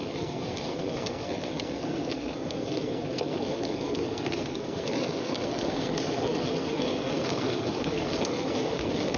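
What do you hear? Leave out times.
Model goods train wagons rolling along the track, heard from on board: a steady rumble of wheels on rail with scattered sharp clicks as the wheels pass over the track.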